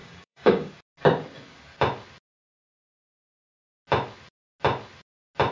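A series of sharp knocks: four evenly spaced about two-thirds of a second apart, a pause, then three more.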